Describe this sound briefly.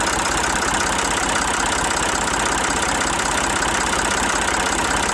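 Tractor engine running steadily with a dense rattling note.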